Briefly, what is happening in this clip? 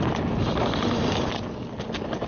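Rocky Mountain Altitude PowerPlay e-mountain bike coasting down a dusty, loose dirt singletrack with a broken chain: tyres crunching over dirt and leaf litter, with frequent knocks and rattles over bumps, the noise swelling and easing with speed.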